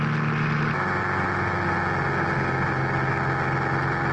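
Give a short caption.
Race car engine idling steadily.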